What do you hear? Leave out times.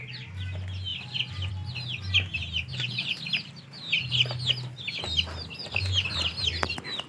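A group of young poultry peeping and chirping: many short, high calls in quick succession, coming in two busy spells.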